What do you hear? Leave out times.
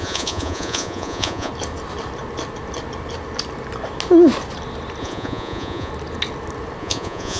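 Close-miked mouth sounds of a person eating raw fish and lettuce: scattered soft, wet chewing clicks and smacks.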